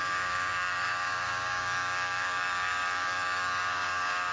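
Electric hair clippers fitted with a number one guard, lever open, running with a faint steady buzz as they cut short hair.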